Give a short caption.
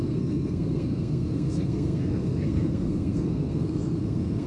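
Boeing 737 cabin noise in flight: jet engines and rushing airflow heard inside the passenger cabin as a steady low rumble with a hiss above it.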